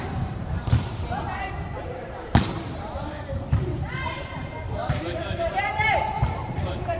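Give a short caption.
A volleyball rally in a large, echoing gym: several sharp ball impacts.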